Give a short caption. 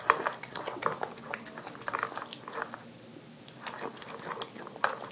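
Domestic cat eating from a bowl close to the microphone.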